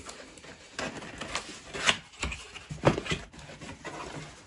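A cardboard box being opened by hand: its flaps pulled apart and folded back, with a string of short cardboard rustles and light knocks.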